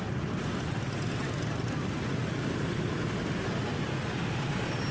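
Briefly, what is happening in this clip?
Dense motorbike and scooter traffic in a slow-moving jam: many small engines running together in a steady low drone.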